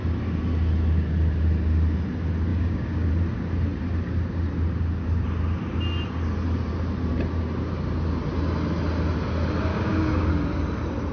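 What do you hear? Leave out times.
Heavy diesel trucks running with a steady, deep engine rumble.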